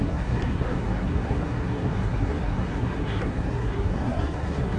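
Steady low rumble of ship engines, even and unchanging, with a few faint ticks above it.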